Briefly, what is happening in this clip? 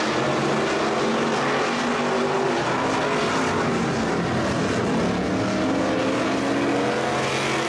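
Factory stock dirt-track race cars running laps at speed, their engines rising and falling in pitch as they go into and out of the turns, several engine notes overlapping.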